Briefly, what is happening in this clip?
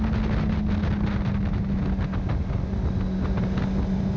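Honda CBR600RR's inline-four engine running at steady cruising revs, with wind noise on the microphone.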